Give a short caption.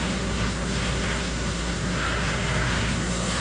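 Pressure washer running steadily, its water jet hissing against the car's painted body panels, the spray noise swelling and fading as the wand moves.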